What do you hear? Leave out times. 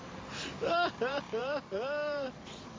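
A man's wordless cries and moans, long wavering rises and falls, as the heat of a big dab of wasabi hits him.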